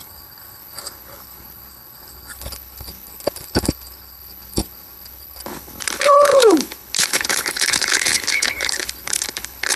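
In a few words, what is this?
rustling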